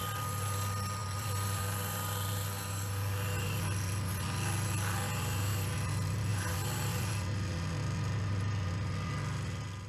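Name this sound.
bench grinder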